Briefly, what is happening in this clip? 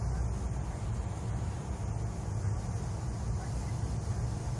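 ITX-Saemaeul electric multiple-unit train running at speed, heard from inside the passenger car as a steady low rumble.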